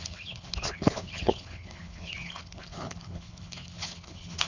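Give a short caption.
Footsteps crunching through dry twigs, dead branches and grass.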